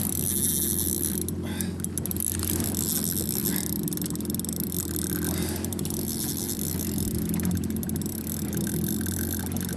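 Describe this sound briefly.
Jet ski engine idling with a steady low hum.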